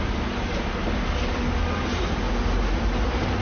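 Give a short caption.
City road traffic: a steady low rumble of vehicle engines and tyres, with a few short car horn toots.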